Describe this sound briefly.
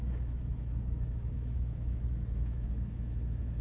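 A vehicle's engine and road noise heard from inside the cab while driving on a snow-covered road: a steady low drone.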